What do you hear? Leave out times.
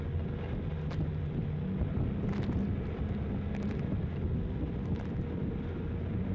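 Outboard engines of an RNLI rigid inflatable lifeboat running at speed through choppy water, under a dense rush of wind, spray and hull slap, with a few sharp knocks.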